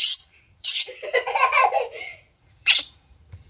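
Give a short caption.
Baby macaque vocalising as it reaches for the milk bottle.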